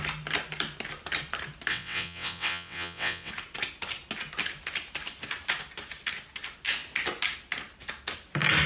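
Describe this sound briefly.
A deck of tarot cards being shuffled by hand: a rapid run of light card clicks and flicks.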